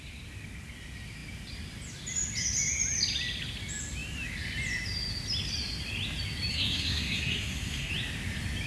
Forest quietly waking up, very early on the morning. Ambiance is not noisy, it's appeased. Robin singing on a nearby tree, and distant blackbirds.